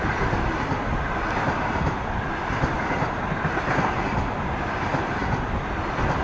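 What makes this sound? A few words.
passenger train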